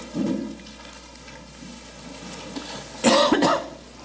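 A person coughing: a short, harsh run of coughs near the end, with a softer low sound about half a second in.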